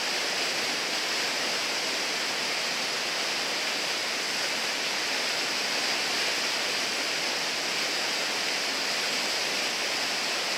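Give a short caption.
Whitewater rushing steadily through a river hole, a continuous churning hiss of foaming water with no breaks.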